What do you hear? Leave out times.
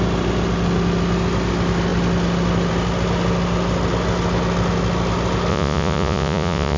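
Allis-Chalmers D14's four-cylinder gas engine idling steadily.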